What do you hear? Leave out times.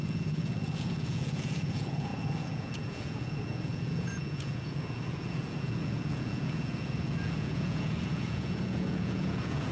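A steady low rumble of a running engine, with faint thin high tones above it.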